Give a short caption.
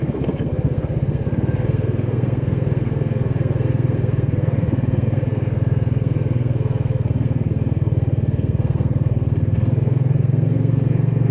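Motorcycle engine running steadily while being ridden at low speed.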